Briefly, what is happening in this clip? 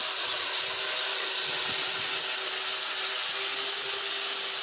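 A power tool running steadily.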